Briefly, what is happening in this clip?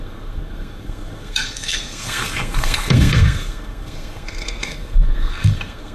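Metal clinking and clanking as the steel blades, bolts and washers of a rotary mower's blade disc are handled and fitted.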